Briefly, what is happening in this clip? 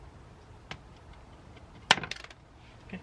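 Sharp metallic clinks of small metal parts and hand tools at a car door's speaker mount.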